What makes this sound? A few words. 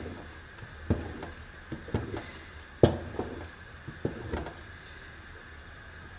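stirring spoon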